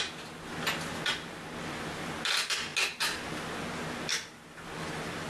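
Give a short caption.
Sharp metallic clinks and knocks of tools and steel suspension parts being handled as a lower control arm's bushing and bolt are worked into their bracket: about ten separate strokes.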